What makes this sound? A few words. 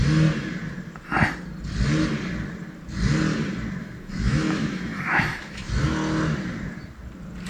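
small engine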